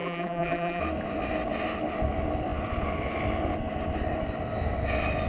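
Band saw running steadily with a constant whine while its narrow blade cuts a mahogany handle blank, the sound of the cut rising and falling a little as the piece is steered along a curve.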